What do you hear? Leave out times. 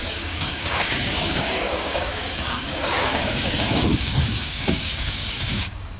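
Air-powered gravity-feed spray gun hissing steadily as it sprays a protective wood finish onto plank siding.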